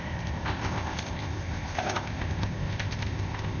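Yanmar mini excavator's diesel engine running steadily while its bucket rips into the roots and brush at the base of a sweet gum tree, with scattered cracking and snapping of wood.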